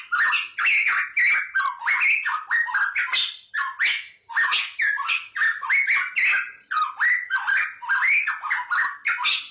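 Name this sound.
songbird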